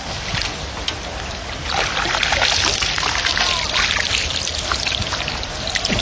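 Water pouring and trickling out of a hand lift net as it is hauled up out of a pond, starting about one and a half seconds in after a couple of short clicks, then running steadily.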